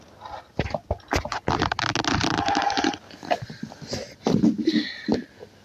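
Plastic toys being handled: scattered clicks and knocks, with a rapid rattling run for about a second and a half near the middle.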